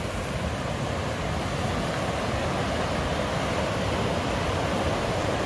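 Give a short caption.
Whitewater river rapids rushing steadily, growing gradually louder.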